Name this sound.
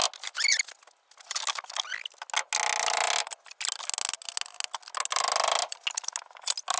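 hand tool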